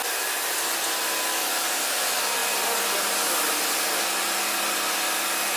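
A motor-driven machine running steadily: a constant hiss over a few fixed whining tones, with no change in speed.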